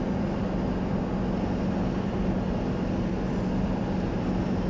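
Steady road and engine noise inside a moving car's cabin at cruising speed, with a constant low drone.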